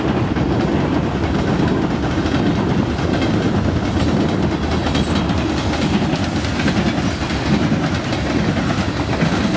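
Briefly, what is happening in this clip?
Covered hopper cars of a freight grain train rolling past, a steady rumble and rattle with wheels clicking over the rails, and wind buffeting the microphone.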